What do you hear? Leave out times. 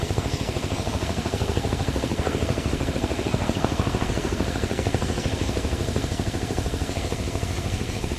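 A small engine running steadily and faintly, with a fast, even thumping beat. A few short, high chirps stand out over it.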